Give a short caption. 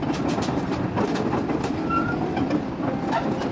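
Hitachi Zaxis 120 crawler excavator's diesel engine running steadily as the upper house swings round.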